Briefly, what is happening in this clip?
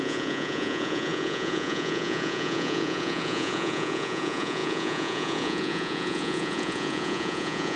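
Simulated diesel truck engine from an RC truck's add-on sound module, running steadily at about idle through the truck's small speaker.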